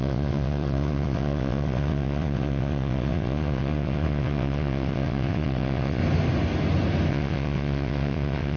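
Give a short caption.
Steady low engine drone from an onshore drilling rig's heavy machinery running continuously.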